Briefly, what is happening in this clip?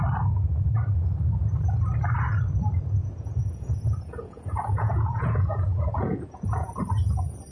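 Wind buffeting the microphone over the low rumble of a moving vehicle on the road.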